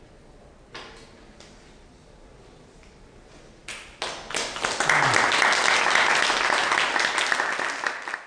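Small audience applauding at the end of a talk: dense, irregular hand claps starting about four seconds in, cutting off abruptly near the end.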